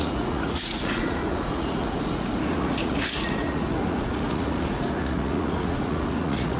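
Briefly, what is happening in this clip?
Liquid dripping and trickling from a squeezed cloth bag of cooked flaxseed and rice into a bowl as it is strained.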